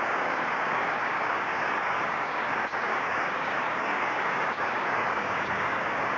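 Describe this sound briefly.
Large crowd applauding steadily, a dense even wash of clapping.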